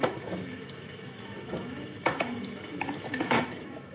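Hard plastic knocks and clicks from a LeapFrog Water & Count Veggie Garden toy's plastic watering can being handled and set back into its holder. There are several separate knocks, the loudest near the end.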